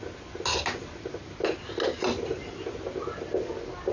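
Metal spoon clinking and tapping against a ceramic bowl while scooping mashed potato: about eight sharp clicks at uneven intervals.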